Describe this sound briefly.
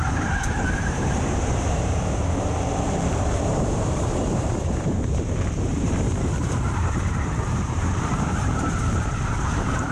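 Ford Crown Victoria V8 race car engine running hard, heard loud from inside the cockpit, its note rising and falling several times as it drives on and off the throttle around the dirt track.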